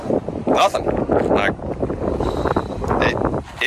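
A man's voice in short fragments over steady wind rumbling on the microphone.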